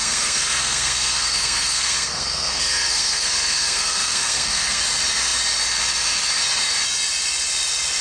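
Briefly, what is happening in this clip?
Electric angle grinder cutting into a marble block.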